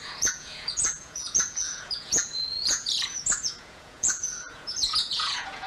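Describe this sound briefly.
Golden lion tamarin calling: a fast run of high-pitched chirps and short whistles.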